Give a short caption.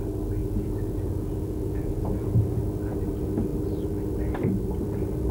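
Steady electrical hum and low rumble on a deteriorated old videotape soundtrack.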